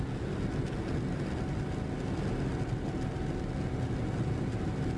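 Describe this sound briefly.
Boeing 787-9's Rolls-Royce Trent 1000 turbofans at climb power, heard inside the cabin.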